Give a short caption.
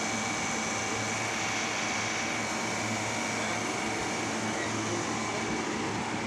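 Refrigeration condensing unit running: a Bitzer semi-hermetic reciprocating compressor and its condenser fan, a steady hum and rushing noise with a faint high whine.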